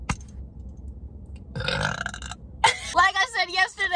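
A woman burps once, a short rough burp about two seconds in, then her voice follows right after it. A light click sounds just after the start.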